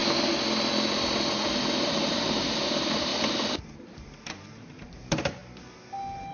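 An air-powered shop tool runs steadily with a hiss for about four seconds, then cuts off suddenly. Two sharp clicks follow.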